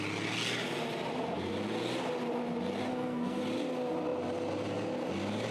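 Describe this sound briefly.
Kamaz Dakar rally truck's diesel engine revving, its pitch climbing and dropping back again and again as the truck slides round in circles on wet tarmac, over a steady hiss.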